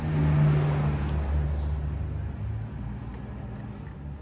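A motor vehicle going by, its low engine hum loudest about half a second in and then fading away.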